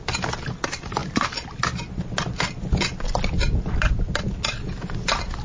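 Rapid, irregular clinking and knocking of hard objects, several sharp strikes a second, busiest through the middle.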